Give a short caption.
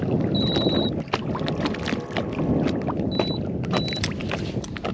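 A small boat moving through water, with irregular splashing and knocking against the hull and wind on the microphone.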